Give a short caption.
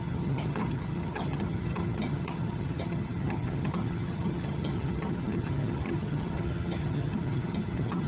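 Irregular clicks, taps and knocks of hands handling a cardboard box and a plastic toy piggy-bank safe.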